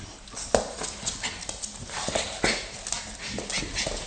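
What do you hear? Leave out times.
Two Staffordshire terrier puppies play-wrestling on a wooden floor: faint scuffling and scattered taps of claws and paws on the boards, with panting.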